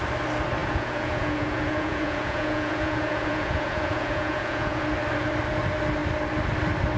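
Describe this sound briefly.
Large exhaust fan at the top of a tornado chamber running steadily, drawing air up through the vortex: a constant rush of air with a steady hum.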